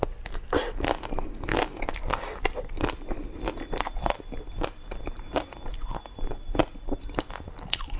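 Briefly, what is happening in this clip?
Close-miked biting and chewing of chocolate-coated ice cream bars: the hard chocolate shell cracks and crunches in many small, irregular bites, with chewing in between.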